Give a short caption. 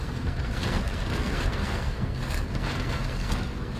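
Rain pattering steadily on the roof and windscreen of a Chevrolet Spark, heard from inside the cabin, over a constant low rumble of the car on the road.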